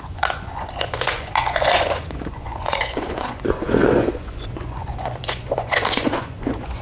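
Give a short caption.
Close-miked biting and chewing of crisp fried samosa pastry, with irregular crunches and crackles.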